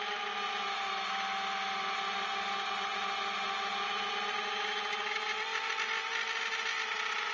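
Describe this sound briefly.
FPV racing drone's electric motors and propellers whining steadily, heard from the camera on board, the pitch drifting up and down as the throttle changes.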